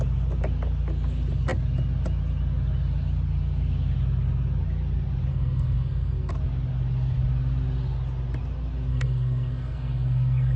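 A steady low mechanical drone, swelling now and then, with a few sharp clicks and taps as metal solar-rack parts are handled.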